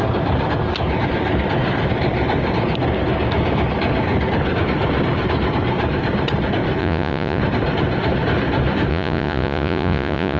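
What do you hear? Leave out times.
Fishing boat's engine running steadily, a dense, even drone with no change in speed.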